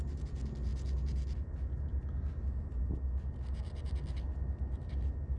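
Fishing hook point being sharpened with a small hook file: quick, repeated scraping strokes of file on metal, over a steady low rumble.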